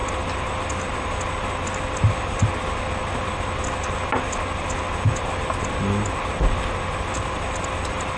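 A few soft knocks and one sharp click over a steady background hiss.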